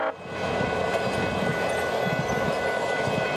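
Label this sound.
steam train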